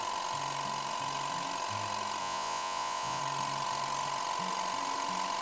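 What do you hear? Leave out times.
Electric air compressor running steadily, pumping up an air tank, with a strong steady whine over its even running noise.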